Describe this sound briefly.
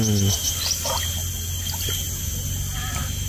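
Light ticks and drips of water as a fishing handline is drawn in by hand through the water.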